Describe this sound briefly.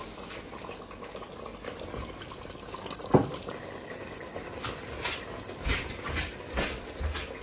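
A metal ladle scoops hot chicken curry gravy from a steel pot and pours it into a bowl, with liquid sloshing and dripping.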